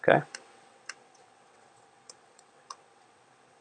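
A handful of faint, isolated clicks from a computer keyboard and mouse, spaced irregularly, after a short spoken "okay".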